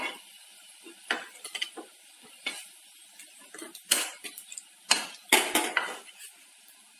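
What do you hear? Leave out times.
A metal spatula clinking and scraping against an iron kadhai as fried pakoras are lifted out of the hot oil, in irregular knocks. The oil sizzles faintly between the knocks.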